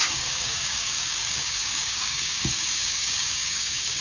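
Steady faint fizzing of a baking soda and vinegar reaction as vinegar is poured in and the foam bubbles up, with a soft knock just after the start and a short low thump a little past halfway.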